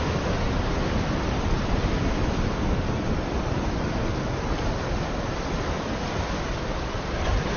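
Ocean surf washing in among shoreline rocks: a steady rush of water with no single wave break standing out.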